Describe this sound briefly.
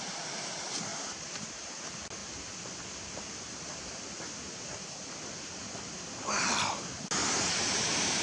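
Steady rush of a waterfall.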